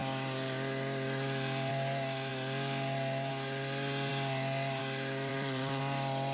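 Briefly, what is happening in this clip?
Chainsaw-driven wheeled brush cutter running steadily as its chain skims the grass and leaves just above the ground.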